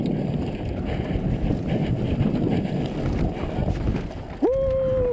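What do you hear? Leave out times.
Downhill mountain bike ridden fast down a rough dirt trail, heard through a bike-mounted action camera: tyre noise, rattling chain and suspension, knocks from roots and rocks, and wind on the microphone.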